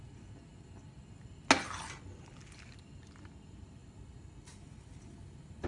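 A metal slotted spoon clanking against a stainless steel colander as boiled watermelon rind is tipped in to drain. One sharp clank with a brief ring about two seconds in, and another near the end.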